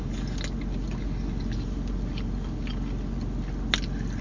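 A person chewing fast food close to the microphone, with a sharp bite about four seconds in, over a steady low hum inside a car.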